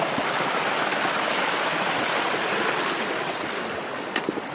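Mountain stream running over rocks: a steady rush of water that eases slightly towards the end, with a few sharp clicks near the end.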